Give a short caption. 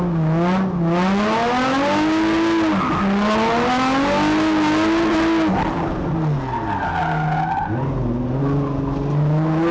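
A drift car's engine revving up and down continuously as the throttle is worked.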